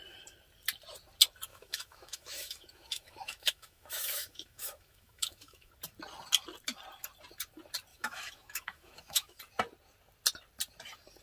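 Close-up eating sounds of two people: chewing and mouth noises, with scattered small sharp clicks and taps of chopsticks against glass bowls.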